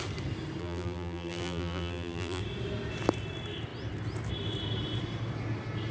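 Outdoor background noise: a steady low rumble with faint high tones that come and go, and one sharp click about three seconds in.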